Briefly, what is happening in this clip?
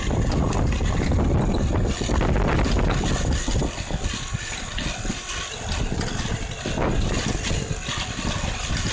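Electric downhill mountain bike running fast over a rough dirt trail: a steady low rumble of wind and tyre noise, with irregular rattles and knocks from the bike jolting over bumps and stones.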